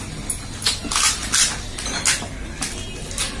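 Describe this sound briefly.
Crisp golgappa (pani puri) shells being poked open with the fingers and crunched while eating: about a dozen short, sharp crackles at irregular intervals.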